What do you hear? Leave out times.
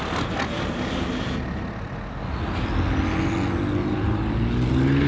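Engines of classic Chevrolet C10 pickup trucks running and revving across several cut-together shots.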